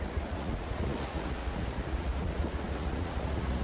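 Wind buffeting the microphone on the deck of a moving paddle steamer, in uneven low gusts over a steady rush of water.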